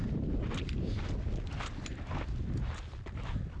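Wind buffeting the microphone in a heavy low rumble, with scattered crunching footsteps on loose volcanic scree.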